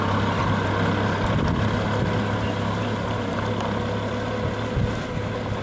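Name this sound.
tractor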